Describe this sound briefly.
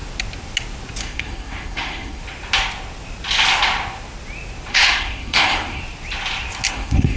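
Short scraping and rustling sounds of concrete retaining-wall blocks being handled while landscape block adhesive is squeezed onto them from a caulking gun.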